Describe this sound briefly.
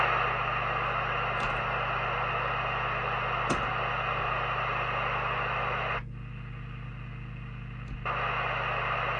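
Cobra UK29LTD ST FM CB radio hissing from its loudspeaker with the squelch open and no signal coming through; the set is on frequency but not receiving.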